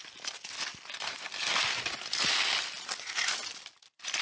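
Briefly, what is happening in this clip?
Digging by hand through dry leaf litter and stony soil: dry leaves crunching and crackling.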